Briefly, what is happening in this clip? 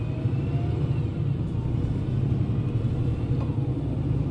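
Mercedes-Benz OM906 LA six-cylinder turbodiesel of a Citaro O530 city bus, heard from the engine compartment.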